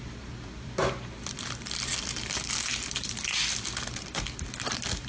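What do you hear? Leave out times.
Foil booster-pack wrapper crinkling as it is handled and torn open.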